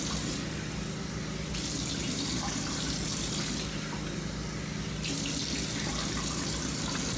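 Bathroom sink tap running steadily while water is splashed onto a face, swelling louder in three stretches of a couple of seconds each.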